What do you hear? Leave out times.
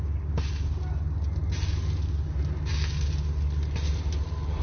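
Fat sizzling and hissing from a whole chicken cooking on the rotisserie of an open ugly drum smoker, over a steady low hum.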